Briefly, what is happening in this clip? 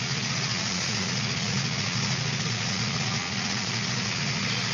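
Automatic steel-bar shot blasting line running: a steady machine drone with a low hum under an even hiss, unchanging throughout.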